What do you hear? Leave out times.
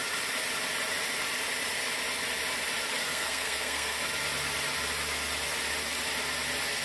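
Band sawmill running steadily, its blade sawing through a large trembesi log with an even, high-pitched rushing noise.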